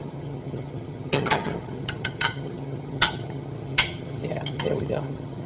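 Metal tongs and utensils clinking against stainless steel pans and dishes: a handful of separate sharp clicks over a low steady hum.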